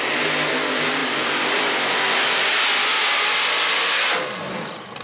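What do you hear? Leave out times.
Supercharged mini rod pulling tractor's engine running flat out under load as it drags the weight sled.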